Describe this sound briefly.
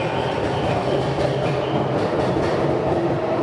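JR East E233-1000 series electric train pulling out of the platform and accelerating past. Its traction motors give a whine that rises in pitch over the rumble of the wheels on the rails.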